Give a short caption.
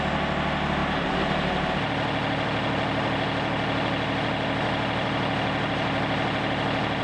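Yanmar 36 hp diesel engine of a Wood-Mizer LT40 Wide sawmill running steadily at idle.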